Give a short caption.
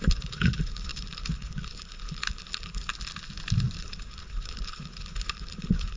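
Underwater ambience picked up through a camera's waterproof housing on a coral reef: a steady crackling hiss with scattered clicks over a low water rumble.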